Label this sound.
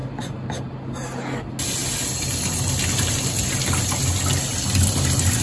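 water tap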